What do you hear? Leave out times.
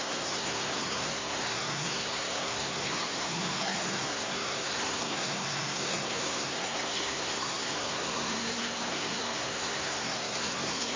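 Steady rain falling: an even hiss with a fine patter of drops.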